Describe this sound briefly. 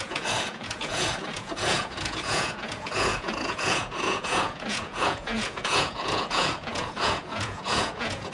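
Chisel cutting green silver birch spinning on a foot-powered pole lathe.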